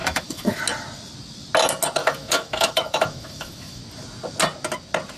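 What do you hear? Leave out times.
Wrench and socket clicking and metal tools clinking in scattered short bursts while a deck-height adjustment bolt is worked loose.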